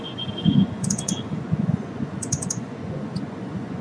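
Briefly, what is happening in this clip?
Computer mouse clicking.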